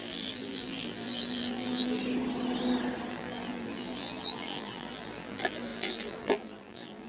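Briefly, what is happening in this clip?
Small birds chirping continuously.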